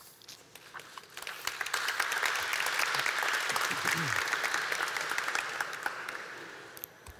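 Audience applauding: the clapping builds up about half a second in, holds, then dies away near the end.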